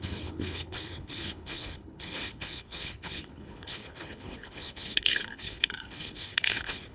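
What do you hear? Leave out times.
Aerosol can of green spray paint hissing in many short bursts with brief breaks between them, as a plastic pedal-tractor hood gets a coat of paint.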